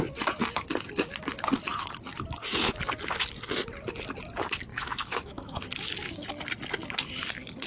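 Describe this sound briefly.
A person biting into and chewing crispy fried chicken, with dense, irregular crunches and a few louder bites standing out.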